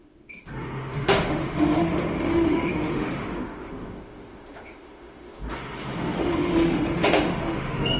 Sound effects > Other mechanisms, engines, machines
Old elevator door opens and closes twice.
The door of and old 80´s Otis elevator opens and closes twice.
door, opening, elevator, closing